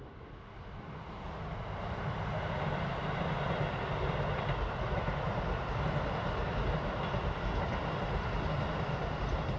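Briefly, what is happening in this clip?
A train running past.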